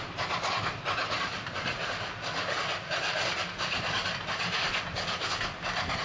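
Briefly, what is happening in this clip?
LNER A4 Pacific steam locomotive 4464 Bittern, a three-cylinder engine, passes with a passenger train, its exhaust beating rapidly.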